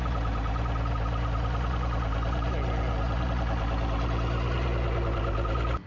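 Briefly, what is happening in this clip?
Two short high beeps.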